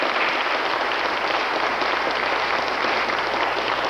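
A large group applauding steadily, a dense even clatter of many hands clapping, heard through a dull old archival recording.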